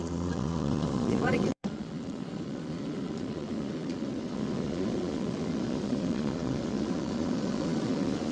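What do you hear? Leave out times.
JCB 3DX backhoe loader's diesel engine running steadily as the machine works and drives on the dirt site.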